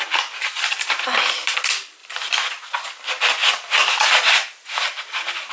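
Cardboard box and plastic tray of a gel nail polish set being handled: a run of scraping and rustling as the tray slides out of its card sleeve, broken by two short pauses.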